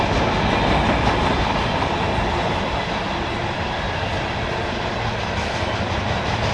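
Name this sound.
freight train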